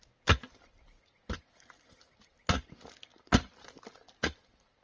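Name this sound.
pickaxe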